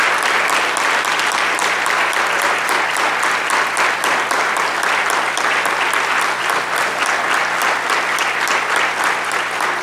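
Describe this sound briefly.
A congregation applauding: a long, steady round of clapping, with a few individual claps standing out sharper than the rest.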